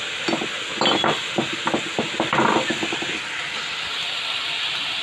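Onions and carrots sizzling steadily in a frying pan. A run of light clicks and knocks falls from about half a second in to about three seconds in.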